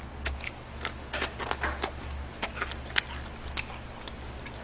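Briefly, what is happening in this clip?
A person chewing fried battered pork and fried rice close to the microphone: faint, irregular crunches and wet mouth clicks, over a steady low hum.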